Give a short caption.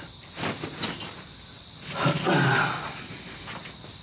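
Scattered rustles and light knocks of a man moving about a small room and handling his clothes.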